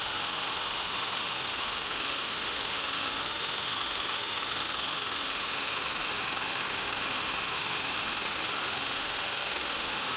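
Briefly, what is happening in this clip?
An engine idling steadily, a constant drone with an even low throb.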